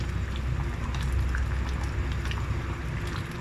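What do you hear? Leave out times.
Mung bean stew boiling in a steel pan, bubbling steadily over a low rumble, with scattered small ticks as a spatula stirs in kai-lan leaves.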